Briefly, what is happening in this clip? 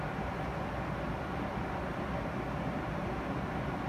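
Steady cabin noise of a Rolls-Royce-powered Boeing 747-400 in cruise, heard from a window seat beside the wing: rushing airflow and the drone of its RB211-524 engines, with a faint steady hum running through it.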